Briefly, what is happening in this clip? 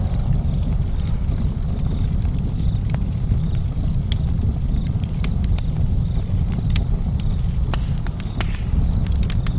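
Fire crackling: scattered sharp crackles over a steady low rumble.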